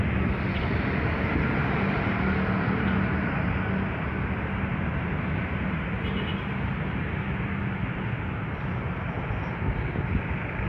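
Street traffic from motorbikes and cars on a city road, a steady engine hum under a continuous wash of road noise.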